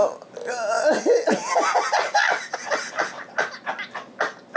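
A man laughing hard: a wavering high laugh that breaks into a string of short, gasping, cough-like bursts about two or three a second toward the end.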